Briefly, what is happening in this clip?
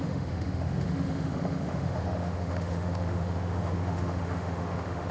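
2001 Dodge Ram 1500's 5.9-litre gasoline V8 running steadily as the pickup drives slowly.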